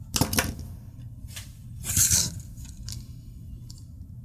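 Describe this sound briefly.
Wire cutters and a spool of solder being handled on a wooden workbench.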